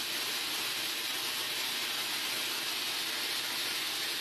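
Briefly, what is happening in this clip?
Tesla coil discharging.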